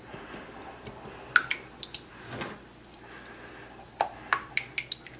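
Wire whisk beating raw eggs in a glass mixing bowl, clicking against the glass in light, irregular taps, a few in quick succession about one and a half seconds in and again from about four seconds.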